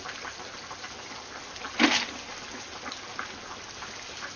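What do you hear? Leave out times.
Metal cookware being handled over a wood cooking fire.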